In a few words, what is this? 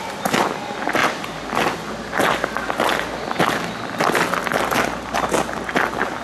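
footsteps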